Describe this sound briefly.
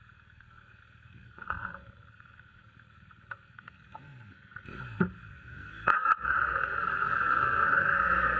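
Motorcycle riding on the road, heard from a camera mounted on the back of a BMW R1200GS beside its exhaust, the engine note rising and falling with the throttle.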